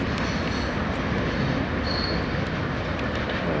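Mixed freight train's cars rolling along the rails, a steady rumble of wheels on track, with a brief faint high wheel squeal about two seconds in.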